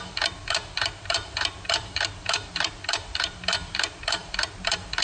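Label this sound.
ticking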